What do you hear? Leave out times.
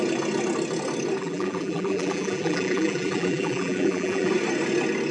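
A steady mechanical running noise with a continuous rattle, even in level throughout.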